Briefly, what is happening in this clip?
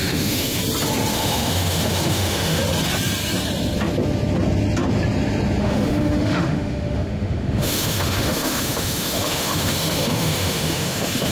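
SAMI firewood processor's chainsaw bar cutting through logs.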